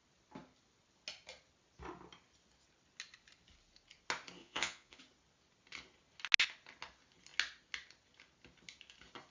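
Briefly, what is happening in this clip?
Irregular small clicks, taps and scrapes of plastic and metal alarm-clock parts being handled and pried at with a screwdriver on a tabletop.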